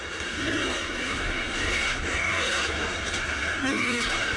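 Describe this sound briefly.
1995 Honda CR250R single-cylinder two-stroke dirt bike with full Pro Circuit pipes being ridden hard. The engine revs up and falls back again and again, its pitch rising with each burst of throttle.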